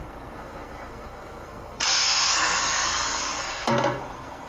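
Compressed air hissing out sharply as an air brake hose coupling on a truck tractor unit is disconnected from the trailer line; the hiss starts suddenly about two seconds in and fades over about two seconds. Two sharp metallic knocks follow near the end.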